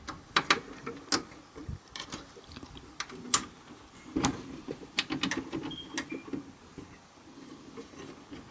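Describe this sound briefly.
Irregular metallic clicks and taps of a small Allen key working at the screws inside an HP ProLiant MicroServer's metal case.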